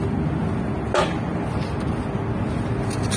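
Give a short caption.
Hands and a metal screed rail scraping over a damp sand-cement floor screed in irregular rasping strokes.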